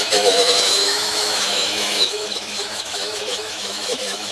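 Small handheld electric sander grinding the old paint off painted plywood siding, a steady high whine. A little past halfway the whine wavers and the sound gets somewhat quieter.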